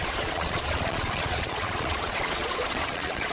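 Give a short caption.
A dense mass of Clarias catfish (cá trê) crowded in shallow water inside a net, thrashing and splashing at the surface: a steady churning, crackling splash of water.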